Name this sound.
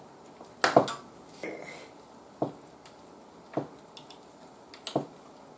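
hand tools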